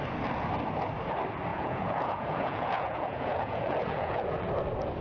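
A MiG-29 fighter's twin jet engines at high power: a loud, steady jet roar with no rise or fall.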